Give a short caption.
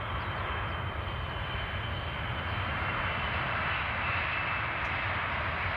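Boeing 777 twin-engine jets at take-off thrust.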